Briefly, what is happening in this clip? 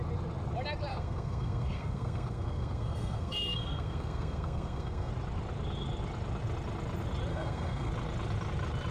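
City bus engine running as the bus pulls away close by.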